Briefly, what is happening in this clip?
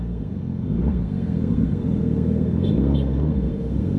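Suzuki Hayabusa's inline-four engine running.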